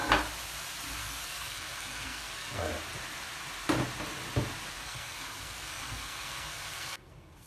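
Zucchini, peppers and tomatoes sizzling as they fry in a hot pan, with a few knocks as they are stirred and more chopped vegetables go in. The sizzle cuts off abruptly near the end.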